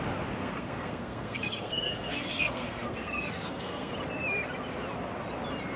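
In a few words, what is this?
nature recording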